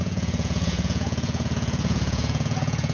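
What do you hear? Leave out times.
An engine running steadily.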